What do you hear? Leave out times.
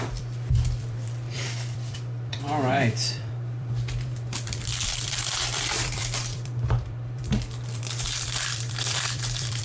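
Trading cards in hard plastic holders and card packs being handled: scattered sharp clicks and taps of plastic on plastic.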